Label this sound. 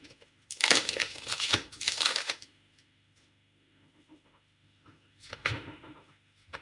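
card pack wrapper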